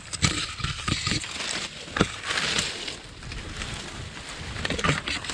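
Leaves and twigs rustling and crackling as someone pushes through dense brush, with scattered sharp snaps.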